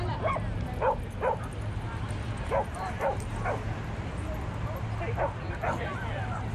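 A dog barking: about ten short barks in groups of two or three, over a steady low rumble.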